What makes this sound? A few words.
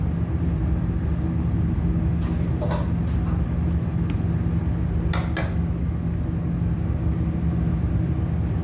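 ladle and pot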